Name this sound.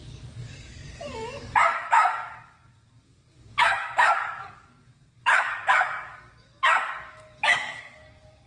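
dog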